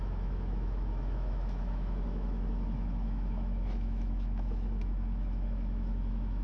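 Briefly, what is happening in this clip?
Semi-truck diesel engine idling with a steady low hum.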